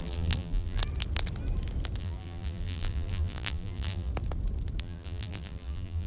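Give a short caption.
Small open fire of dry straw and twigs crackling, with irregular sharp snaps and pops over a low rumble.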